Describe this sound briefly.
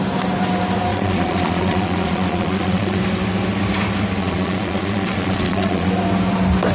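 Steady machine hum with a constant high whine over it, broken by a few sharp clicks.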